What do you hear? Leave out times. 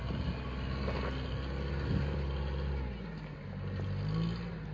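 Toyota Hilux Mk3 pickup's engine running at low revs while crawling off-road, its pitch stepping up and down a few times with the throttle.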